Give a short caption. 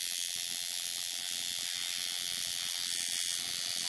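Coil tattoo machine buzzing steadily while tattooing skin.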